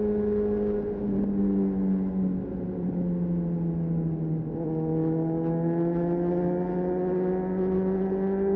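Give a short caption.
Honda CBR600RR inline-four engine through an aftermarket Leo Vince exhaust, heard on board while riding at steady revs.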